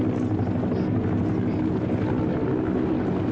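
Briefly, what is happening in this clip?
Formation of helicopters (UH-1J utility, AH-1S attack and OH-6 observation helicopters) flying overhead: a steady, continuous rotor and turbine drone with a low multi-pitched hum.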